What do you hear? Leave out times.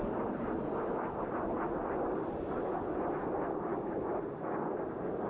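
Steady jet roar of Kawasaki T-4 jet trainers flying overhead, a continuous rushing noise that holds level without a break.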